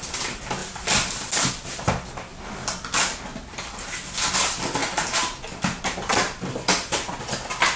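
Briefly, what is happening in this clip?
A 2018-19 Upper Deck Artifacts hockey card box being opened by hand and its foil packs pulled out and stacked: a string of irregular crackles, rustles and scrapes of cardboard and foil wrappers.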